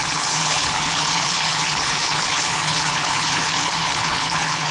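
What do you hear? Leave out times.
Bacon frying in a small pan over a Jetboil canister-gas burner: a steady sizzling hiss from the fat and the burner flame.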